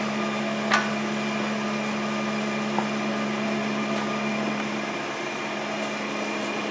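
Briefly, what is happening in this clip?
A steady mechanical hum with a clear pitched tone and its overtones.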